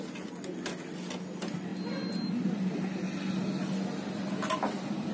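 Light clicks and rattles from a TV power-supply circuit board being handled, with a short cluster of sharper clicks near the end, over a steady low hum.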